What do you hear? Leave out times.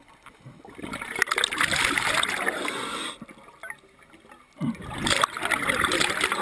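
Scuba diver breathing through a regulator underwater.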